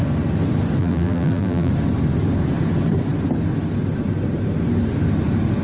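Range Rover Sport's 2.7-litre TDV6 V6 diesel engine idling steadily, with two light clicks a little over two and a half seconds in.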